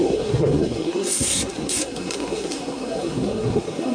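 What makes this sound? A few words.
drill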